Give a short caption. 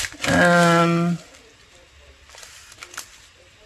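A short rustle of plastic packaging and paper.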